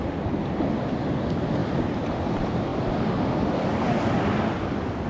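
Shallow ocean surf washing in and foaming in a steady rush, swelling briefly as a wave surges in about three and a half to four and a half seconds in.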